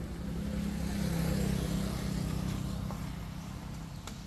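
A road vehicle passing close by, its engine and tyre noise swelling to a peak a second or two in and then fading away. A short light knock near the end.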